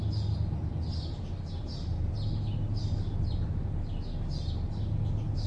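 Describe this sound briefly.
Small birds chirping quickly and continuously over a steady low hum of distant city traffic.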